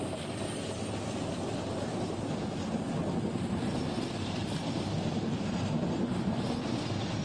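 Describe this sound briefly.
A ZSSK 'Laminátka' electric locomotive and its passenger coaches passing by, wheels clattering over the rail joints. The sound grows steadily louder as the train approaches, stays loud while the coaches go past.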